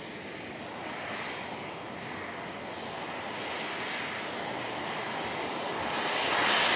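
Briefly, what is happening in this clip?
Jet airliner engines running at taxi power: a steady high whine over a rushing noise.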